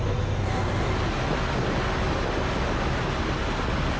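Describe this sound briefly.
Mining haul truck's diesel engine running with a loud steady drone while it backs into loading position beside an electric rope shovel, its reversing alarm beeping.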